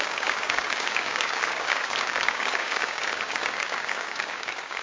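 Audience applauding: many hands clapping in a dense, even patter that begins to fade near the end.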